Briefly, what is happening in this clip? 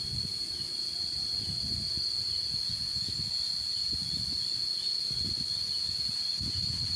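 Steady high-pitched insect trill, like crickets, running without a break.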